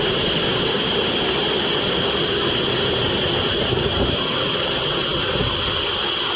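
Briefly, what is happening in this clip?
BluShift's biofuel-powered rocket motor firing in a static test: a steady rushing noise with a high whistling tone held throughout.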